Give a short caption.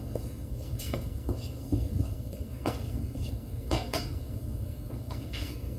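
A spoon clinking and scraping in a mixing bowl while a flour-and-cornstarch batter is stirred: about seven separate sharp clicks.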